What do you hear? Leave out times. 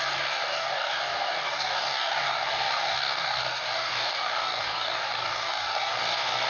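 Mahindra Arjun Novo 605 DI-i tractor's diesel engine running under load as it pulls a rotary tiller through paddy stubble. A steady low engine hum sits under the dense churning noise of the tiller.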